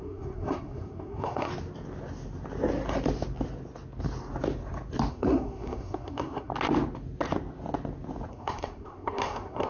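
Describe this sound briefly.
Packaging being handled and opened.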